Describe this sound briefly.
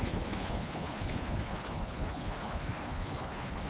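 Insects giving a steady, unbroken high-pitched drone, over a low rumble.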